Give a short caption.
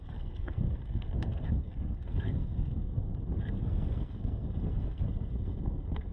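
Mountain bike descending a leaf-covered dirt trail at speed: steady wind rushing over the microphone and tyres rolling over dirt and leaves, with a few sharp clicks and knocks from the bike over bumps.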